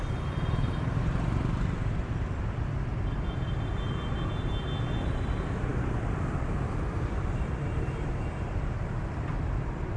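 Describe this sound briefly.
Dense rush-hour traffic of motor scooters and motorbikes passing through an intersection.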